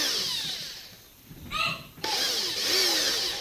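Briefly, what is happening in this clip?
Electric hand drill boring into a pipe end cap in two runs.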